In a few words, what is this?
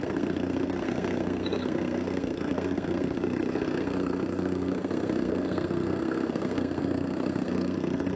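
model airplane engine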